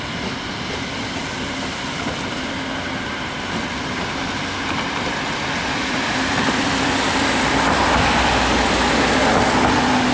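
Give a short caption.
Passenger coaches rolling along the station tracks: a steady rumble of wheels on rails.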